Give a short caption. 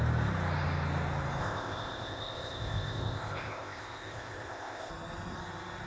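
UpAir One quadcopter's propellers whining steadily as it descends and sets down.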